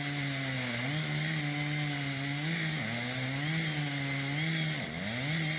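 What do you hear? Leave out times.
Chainsaw running in a cut.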